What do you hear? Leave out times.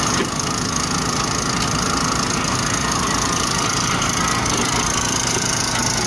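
Small gasoline engine of a portable hydraulic rescue-tool power unit running steadily, with crunching and cracking over it as a car's broken window and door are worked.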